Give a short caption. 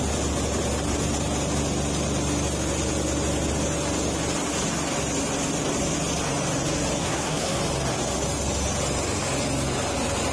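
Electric-motor-driven corn stalk chopper running steadily, its blades shredding corn stalks into fine chaff.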